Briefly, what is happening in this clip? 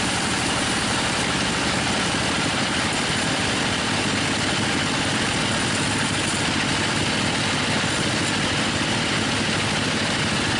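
Sawmill bandsaw running steadily, its band blade ripping lengthwise through a teak log with an even, unbroken machine noise.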